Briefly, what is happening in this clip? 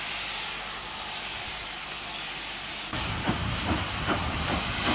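Steady hiss of escaping steam from a standing LMS Black Five steam locomotive.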